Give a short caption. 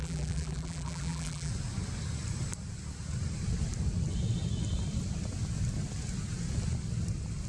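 Steady low rumble and hiss of outdoor background noise.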